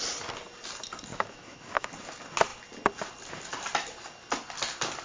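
A handful of light, separate clicks and taps, with a soft rustle near the start: handling noise.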